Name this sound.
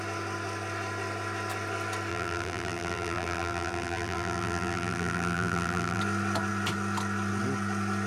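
cable hoist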